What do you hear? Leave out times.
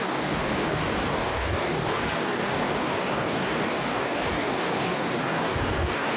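Shallow, rocky river running steadily: an even rush of flowing water.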